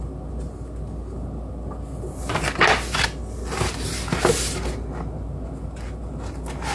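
A short run of crisp rustling and handling sounds, the loudest a sharp one about three seconds in, with a few fainter ones near the end.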